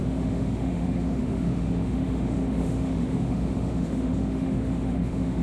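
Steady low engine drone holding one constant pitch, with no change in speed.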